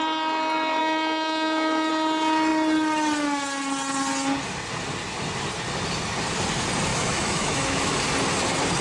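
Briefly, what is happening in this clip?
WAG7 electric locomotive's horn sounding one long blast at speed.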